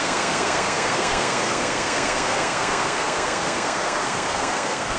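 Steady rushing of running water, a mountain stream or cascade, an even hiss with no change.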